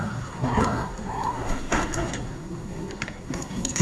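A few light metal clicks and knocks as a blind rivet is fitted into a hand riveter, with a faint short pitched call in the background, like a bird's.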